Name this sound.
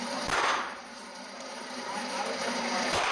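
gunshot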